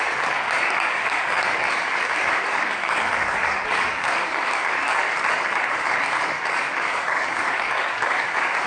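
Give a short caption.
Concert-hall audience applauding steadily.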